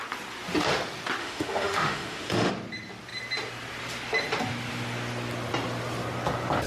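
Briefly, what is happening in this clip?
Lean ground beef sizzling in a frying pan over high heat while a plastic spatula breaks it up and stirs it, with repeated scrapes and knocks against the pan. Later the spatula scrapes the cooked beef out of the pan onto a ceramic plate.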